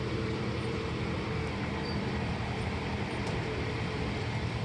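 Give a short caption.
Sightseeing tram driving steadily along a road: an even engine drone with road noise, heard from on board.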